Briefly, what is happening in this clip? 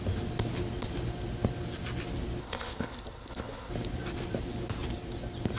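Drawing taps on a tablet touchscreen: about eight sharp, irregularly spaced clicks as strokes are laid down, over a faint steady hum.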